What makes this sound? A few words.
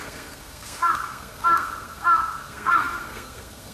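bird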